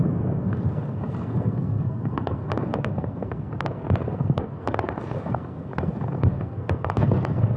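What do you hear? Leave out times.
Aerial fireworks display: shells bursting in quick succession, a dense run of sharp cracks and pops over a constant rumble of booms.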